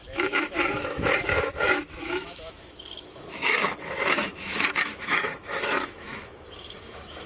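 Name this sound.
ladle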